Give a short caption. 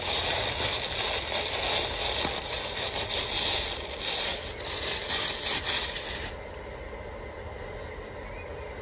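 Plastic packaging crinkling and rustling as it is handled and opened.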